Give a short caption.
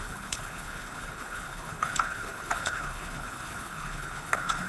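Computer mouse clicks.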